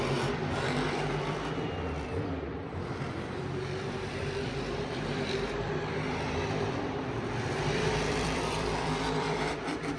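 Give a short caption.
Monster truck engine running loudly, its pitch shifting up and down as it revs.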